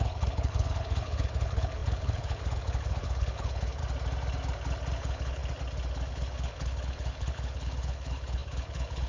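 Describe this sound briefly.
Buell XB9S Lightning's air-cooled 984 cc V-twin idling steadily, heard close up.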